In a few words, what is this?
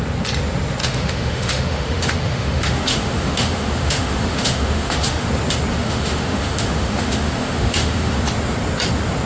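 tapping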